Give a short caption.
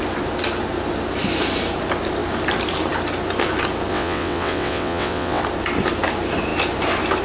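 Close-miked chewing and biting of a mouthful of noodles and steak, with many small wet clicks and smacks.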